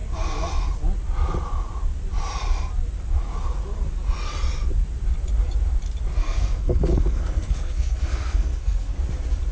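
A rock climber breathing hard, about one breath a second, over a steady low rumble.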